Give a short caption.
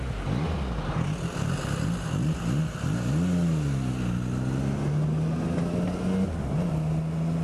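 A vehicle engine running close by at a low, steady pitch.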